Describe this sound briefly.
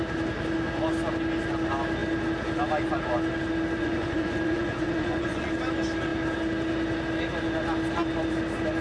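Nohab diesel-electric locomotive heard from inside its cab while hauling a heavy freight train: a loud, steady drone with a constant hum and higher whining tones over the rumble of running on the rails.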